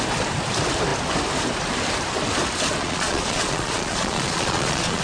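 Steady rush of water splashing as hippopotamuses run through shallow lake water.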